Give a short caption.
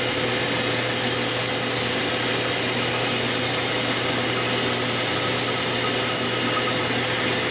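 A 40 hp Monarch Series 90 lathe running steadily, turning a long pipe test bar while taking a pass along it, with a constant hum and tone.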